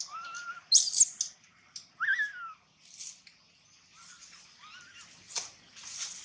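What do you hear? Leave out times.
Baby macaque crying.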